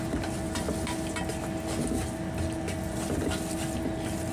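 Long cooking chopsticks stirring spring roll filling in a nonstick frying pan, with occasional light taps and scrapes against the pan. A steady low hum runs underneath.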